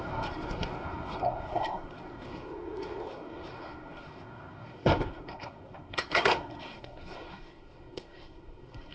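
A door being opened and shut: one thunk about halfway through, then two or three sharp knocks and clicks a second later.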